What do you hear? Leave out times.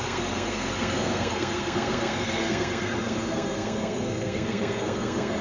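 Electric Mini Titan RC helicopter in flight: the whine of its motor and the buzz of its spinning rotor blades, swelling and shifting in pitch as it moves about overhead.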